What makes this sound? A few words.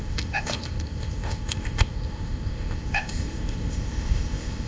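cat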